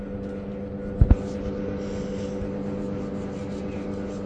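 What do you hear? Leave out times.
Steady machine hum of several pitched tones, from an appliance running in the room, with a few sharp knocks of a knife against a metal tray as raw meat is cut.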